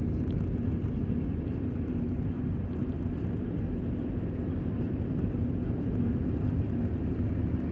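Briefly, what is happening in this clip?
Steady low rumble and hum of a moving vehicle, heard from inside its cabin.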